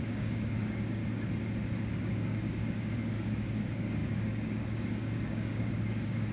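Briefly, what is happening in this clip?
Steady drone inside the cabin of a taxiing Boeing 777-200LR, its GE90 turbofan engines at idle, with a strong low hum and a faint high whine.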